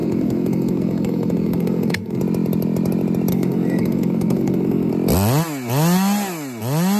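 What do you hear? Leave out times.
Ported big-bore chainsaw running flat out.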